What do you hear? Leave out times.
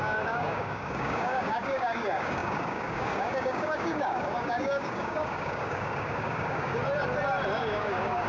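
Inside a moving Ashok Leyland Stag minibus: its diesel engine runs with a steady low drone under road and rain noise in city traffic, with voices in the background.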